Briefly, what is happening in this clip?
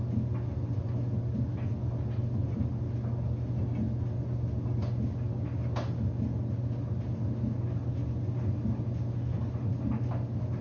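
Samsung front-loading washing machine running a wash with a single towel: a steady motor hum as the drum turns.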